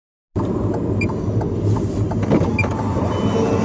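Silence for the first half second, then the steady low road and engine noise heard inside a moving car's cabin, with a few faint ticks.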